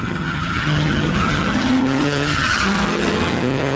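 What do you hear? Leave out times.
A car doing donuts.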